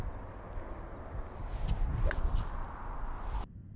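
Low wind rumble on the microphone with one sharp crack about two seconds in that rings briefly. The sound cuts off abruptly near the end.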